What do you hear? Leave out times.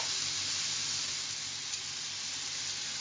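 Marinated pork leg pieces frying in hot oil in a nonstick pan, a steady sizzle.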